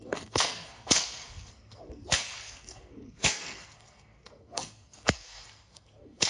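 A 14½-foot David Morgan cow whip cracked over and over in an attempt at multiple cracking: about seven sharp cracks at uneven spacing, with the whoosh of the thong between them. The rhythm doesn't settle, a sign that the multiple cracking is not going well with this whip.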